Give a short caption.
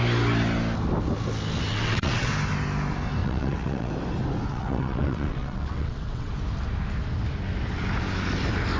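Wind rumbling on the microphone of a camera on a moving road bicycle, with motor vehicles passing.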